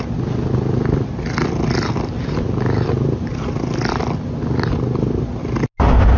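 A domestic cat purring steadily while it is scratched under the chin, a sign of contentment. Near the end the purring cuts off and a louder, noisy low rumble takes over.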